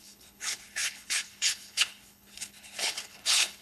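An Axial Knives Shift OTF's MagnaCut tanto blade slicing through a sheet of paper in a series of short, crisp cuts, about seven strokes with brief gaps between them.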